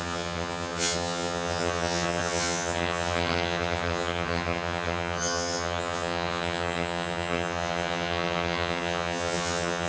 Royal National Park, NSW, Australia - Picking up my microphone in the coastal forest in the morning
A few minutes of the morning ambience as you slowly start to hear me enter up the hillside to collect my recording. A quick check of the recorder, it worked? Yes! (I've come to pick up my recorder before only to find that I didn't set it up properly and it only recorded a few hours which has been very dissapointing!)
Recorded with an AT BP4025 into a Tascam DR-680.
BixPower MP100 was used as an external battery, it still had about half it's battery life left when I picked it up the next morning.